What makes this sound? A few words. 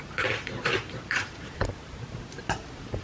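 clicks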